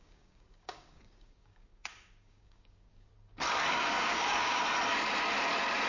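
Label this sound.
mixer grinder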